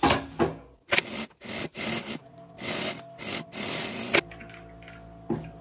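Fabric strips rustling and sliding over each other and across the sewing table as they are lined up under the sewing machine's presser foot, in a series of short swishes.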